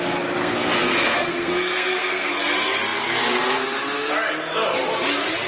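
Loud motor-vehicle engines running, one rising slowly in pitch for a few seconds as it gathers speed.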